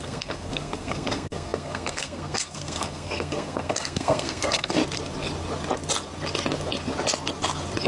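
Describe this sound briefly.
Close-miked chewing of a cream-filled chocolate pastry: a dense run of wet mouth clicks and smacks, over a steady low hum.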